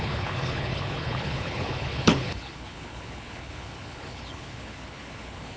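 Airbus A321 jet engines giving a steady low rumble at taxi power, broken off by a single sharp click about two seconds in. After that comes a quieter, steady low background hum.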